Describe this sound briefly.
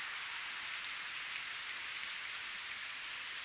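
Insects in a summer forest singing in one steady, unbroken high-pitched drone.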